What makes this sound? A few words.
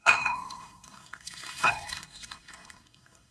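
pouring liquid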